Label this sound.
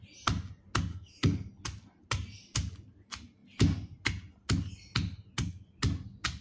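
mortar and pestle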